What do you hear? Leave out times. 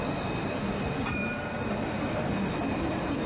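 Alstom Citadis tram passing close by at low speed.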